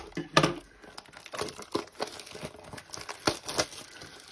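Plastic shrink wrap crinkling and tearing as it is pulled off a cardboard trading-card box, a quick run of sharp crackles.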